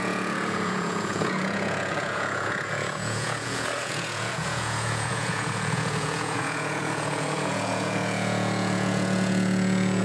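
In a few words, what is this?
power saw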